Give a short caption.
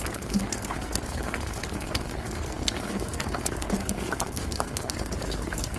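Steady rain: an even hiss of falling rain with many separate drop splashes and drips.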